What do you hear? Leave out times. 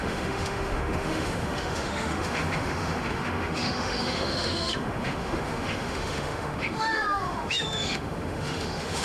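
Waterbirds calling on and off over a river.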